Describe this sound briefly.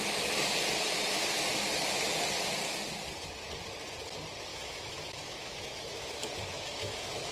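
OO gauge model trains running on the layout: a steady rumble and whirr of wheels on the track and the locomotive motors.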